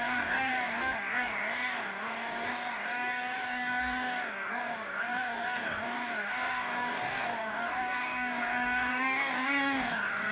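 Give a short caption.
Small nitro glow engine of a Hot Bodies Lightning GT RC car running during break-in, its pitch rising and falling with the throttle.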